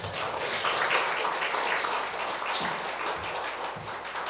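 Audience applauding, swelling about a second in and thinning out to scattered claps near the end.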